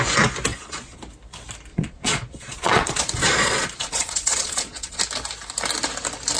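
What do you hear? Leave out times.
Clear plastic packet rustling and crackling in irregular bursts as it is handled and opened by hand and a model-kit decal sheet is drawn out.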